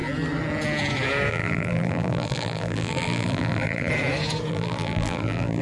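A large mob of sheep bleating, many calls overlapping continuously at different pitches, with a brief knock about five seconds in.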